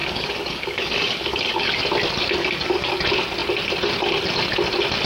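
Water running from a tap into a sink as a plucked raw chicken is rinsed and rubbed clean under it: a steady rush of water with small irregular splashes.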